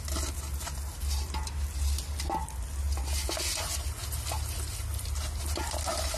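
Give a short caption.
Hands squishing and rubbing a wet spice marinade into raw whole chickens in a metal pot: irregular wet squelching with scattered sharp clicks.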